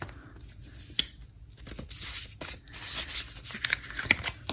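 Paper banknotes and cash envelopes handled by hand: bills rustling and sliding as they are put away, with scattered soft taps.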